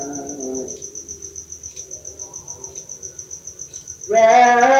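A man's voice chanting the tarhim (pre-dawn praise and salawat before the Subuh call to prayer) over the mosque's loudspeaker ends a phrase about a second in. Crickets chirp in a steady fast pulse through the pause. The chant comes back loud on a long held note near the end.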